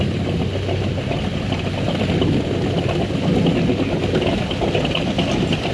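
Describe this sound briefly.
Inboard MerCruiser 7.4 V8 of a Sea Ray Sundancer cruiser running steadily under way, a low even drone mixed with water wash and wind.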